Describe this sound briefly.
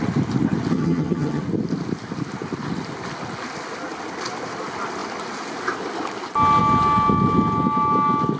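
Wind buffeting the microphone over the wash of harbour water.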